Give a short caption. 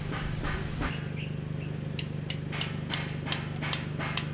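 Hammering at a house construction site.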